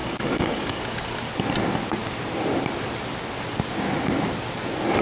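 Hobby knife blade cutting and scraping a small plastic battery cap: a handful of faint, sharp clicks and nicks spaced irregularly, the loudest just under half a second in.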